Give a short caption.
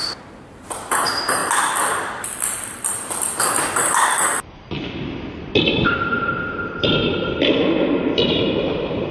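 A table tennis ball being hit back and forth in a fast rally, a quick series of sharp ball-on-bat and ball-on-table hits, each ringing briefly in the hall.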